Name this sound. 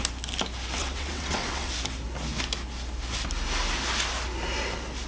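handling noise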